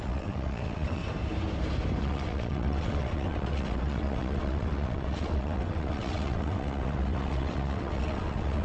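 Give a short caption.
Passenger train passing on the rails.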